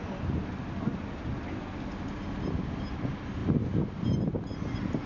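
Class 73 electro-diesel locomotive running on its diesel engine as it draws a train slowly away, a steady low engine drone that turns louder and rougher about four seconds in.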